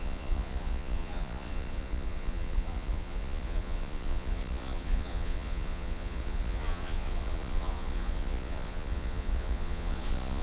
Taiwan High Speed Rail station, Taichung City - In the bus station
In the bus station
28 April 2015, 15:45